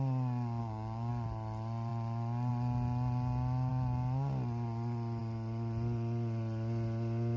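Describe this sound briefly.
G660 chainsaw, a large two-stroke clone of the Stihl MS660, running at full throttle cutting through logs, its pitch dipping briefly as the chain bites.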